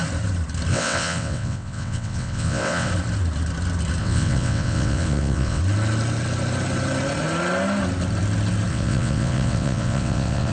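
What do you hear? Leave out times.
A Porsche 911 GT3 RS's flat-six pulls away.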